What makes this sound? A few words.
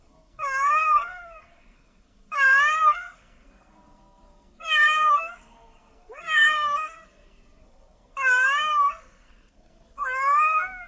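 cat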